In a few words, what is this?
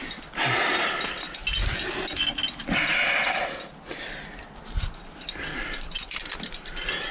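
breathing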